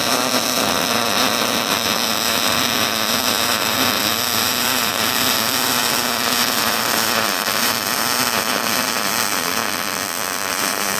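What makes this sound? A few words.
welding arc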